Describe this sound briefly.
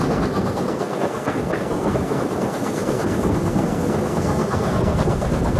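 A train running along the track with steady wheel and rail noise and the clickety-clack of wheels over rail joints.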